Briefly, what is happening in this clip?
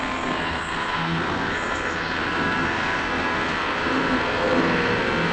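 Miniature-railway steam locomotive hauling ride-on passenger cars past on a raised track.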